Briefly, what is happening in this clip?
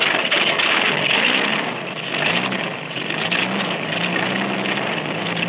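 Engine of a homebuilt reciprocating-propeller helicopter, chain-driven through a jack shaft, starting up suddenly and running.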